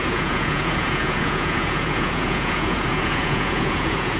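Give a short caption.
Automatic peanut blanching machine running, a loud steady mechanical noise with a low motor hum.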